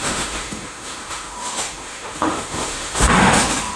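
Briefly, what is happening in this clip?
Plastic sheeting crinkling and rustling as hands press down and a rolling pin rolls over a plastic-covered tray of crumb mixture.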